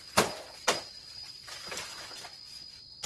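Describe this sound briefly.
Insects droning steadily at a high pitch, with scattered sharp knocks and rustling of stems and leaves from a machete being worked in bamboo undergrowth.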